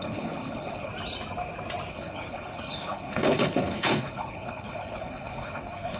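A few sharp knocks just past the middle, close together and then one more about half a second later, over a low steady background with faint bird chirps.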